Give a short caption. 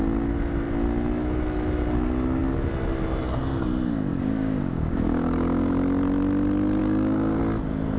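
Husqvarna FE 501 single-cylinder four-stroke engine with an FMF full exhaust, heard while riding.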